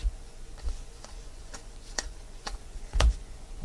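Glossy trading cards being handled and set down on a stack: a string of light clicks and taps about every half second, with one louder knock a little past three seconds in.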